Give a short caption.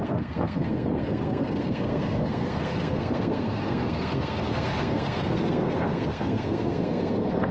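Wind rushing over the microphone of a moving vehicle, over the steady road noise of tyres on a wet road.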